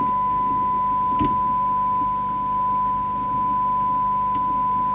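Steady test tone recovered by a Rotel RVC240 FM CB receiver from a signal generator's modulated signal, dipping slightly in level twice midway as the detector coil is tuned for greatest amplitude. A faint click comes about one and a half seconds in.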